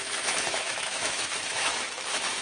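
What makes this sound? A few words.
plastic bag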